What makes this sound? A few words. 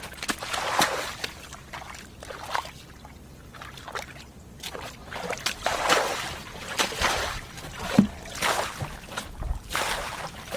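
bucket bailing water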